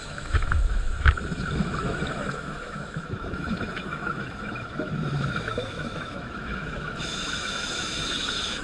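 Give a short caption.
Underwater sound of a scuba diver breathing through a regulator.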